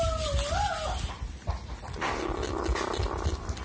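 Young mongooses feeding on rats: a wavering, whine-like call about a second long at the start, then chewing with scattered low knocks, clicks and rustles.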